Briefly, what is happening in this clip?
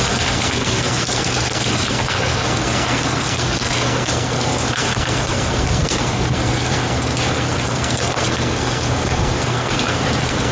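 Ice shedding from ice-coated trees in a thaw: a continuous patter of ice fragments falling through the branches and landing, like rain, with a few louder sharp clinks of bigger pieces scattered through it.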